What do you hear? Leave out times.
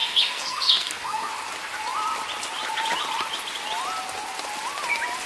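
Outdoor nature ambience of animal calls.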